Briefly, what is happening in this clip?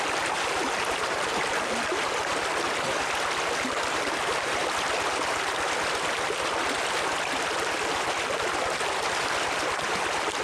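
Shallow stream running over rocks: a steady, even rush of flowing water.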